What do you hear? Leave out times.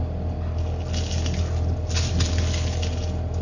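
A teaspoon of sugar being scooped and handled over apple slices in a lined pan: two short gritty rustles.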